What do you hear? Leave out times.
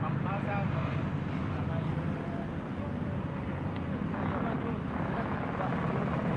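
Hand tractor's engine running steadily with a low drone as it works a muddy field, with faint voices now and then.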